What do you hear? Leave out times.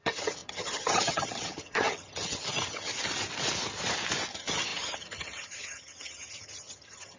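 Aluminium foil crinkling and crumpling as it is scrunched by hand around food parcels, in uneven fits and starts with two brief silences.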